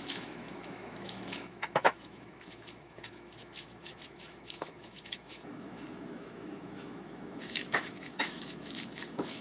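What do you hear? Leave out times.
Wooden spoon stirring and scraping rice mixed with basil pesto in a glass mixing bowl.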